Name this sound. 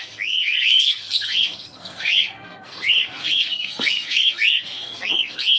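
lovebird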